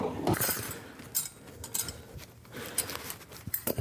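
Hand tools and plastic supplies being handled and sorted: a few sharp clicks and knocks with light rustling between them.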